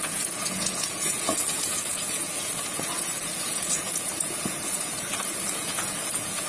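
Rice-flour-coated slices of boiled taro (arbi) shallow-frying in hot oil in a pan: a steady sizzle with small crackling pops.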